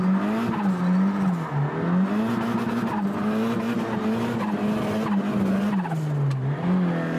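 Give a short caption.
Ford Sierra Cosworth's turbocharged 2.0-litre four-cylinder, heard from inside the cabin, revving hard and falling back again and again as the car is held in a drift, with tyres squealing.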